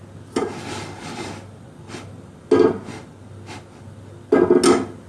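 A frying pan being moved and set down on a gas hob's grate: a softer scrape, a sharp knock about three seconds in, then a quick cluster of clattering knocks near the five-second mark, the loudest of the lot.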